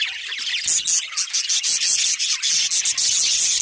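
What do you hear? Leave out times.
A flock of budgerigars chattering together.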